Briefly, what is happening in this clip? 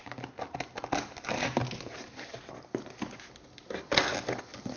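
Scissors slicing and tearing packing tape on a cardboard box, with cardboard and tape crinkling in irregular bursts and sharp clicks as the box is handled and its flaps pulled open.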